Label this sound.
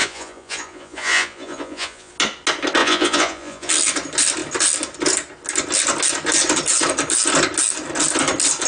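ratchet wrench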